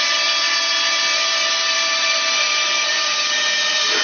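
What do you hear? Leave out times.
Hubsan X4 micro quadcopter's four tiny brushed motors and propellers whining in flight close by, the pitch wavering up and down as the throttle changes.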